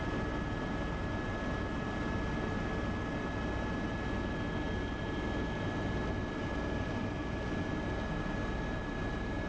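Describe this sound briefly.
Helicopter in cruising flight, heard from inside the cabin: a steady drone of engine and rotor, with a constant high whine over a low, evenly pulsing rotor beat.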